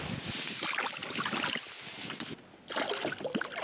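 Clicks and knocks from a rod, reel and line being handled and cast. Near the end, water splashes as a hooked bass thrashes at the surface.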